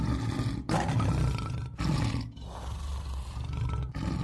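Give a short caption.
Big cat roaring repeatedly.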